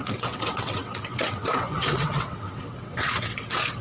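Plastic bags of model-kit sprues and parts crinkling and clicking as they are handled, in a series of short rustles.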